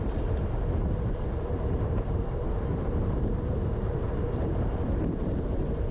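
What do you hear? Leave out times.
Steady wind rushing over the camera microphone while riding a bicycle, with a low rumble and a faint steady hum throughout.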